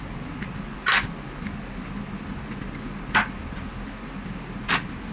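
Three sharp clicks over a low steady hum, the first the loudest, with a few fainter ticks in between.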